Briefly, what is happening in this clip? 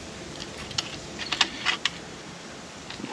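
Light metallic clicks and clinks of a wrench and license plate screws being handled and fitted, in scattered bunches.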